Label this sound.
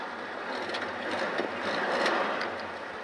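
jeep engine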